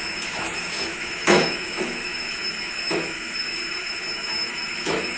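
Metal spoon knocking and scraping against a steel pot while sugar syrup is stirred, a few separate clinks roughly a second and a half apart, the loudest about one and a half seconds in, over a faint steady hiss.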